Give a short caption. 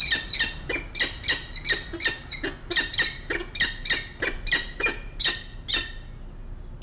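Peregrine falcons calling at the nest box.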